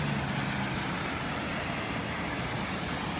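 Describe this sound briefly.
Steady distant city traffic noise.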